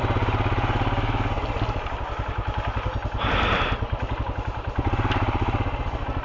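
Motorcycle engine running at low revs, a steady low pulsing throb as the bike rolls slowly along. A short hiss comes about three seconds in, and a single click about two seconds later.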